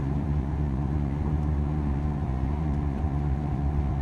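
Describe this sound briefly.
Volvo FH 500 truck's 13-litre six-cylinder diesel running steadily while driving, with a constant low rumble of engine and road noise.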